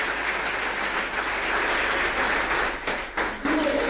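Audience applause, dying down near the end.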